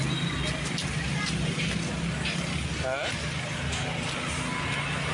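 Street traffic noise with a vehicle engine running steadily nearby, a few small clicks, and a short exclamation about halfway through.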